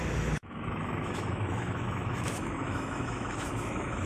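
Steady bus engine and road noise, interrupted by a sudden break about half a second in, then running on evenly.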